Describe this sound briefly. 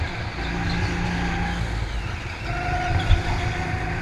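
Go-kart engine heard on board, revving up in long rising sweeps and dropping back again and again as the kart accelerates down the straights and lifts off for the corners.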